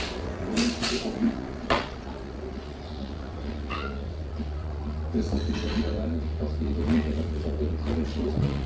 Le Pellerin, France - Coffeehouse morning
Un matin dans un café pmu autour de la piste cyclable la loire à velo.
A morning in a coffehouse around the "loire à vélo" bicycle path.
Fun fact : the only way to cross the river here is by boat.
/zoom h4n intern xy mic